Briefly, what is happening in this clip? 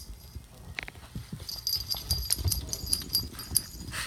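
Puppies' paws and claws pattering and scrabbling on a wood floor as they scuffle and play, with irregular thumps and a couple of sharp knocks.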